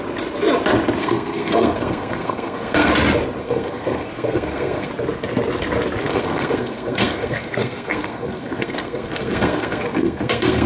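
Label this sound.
spoon and pot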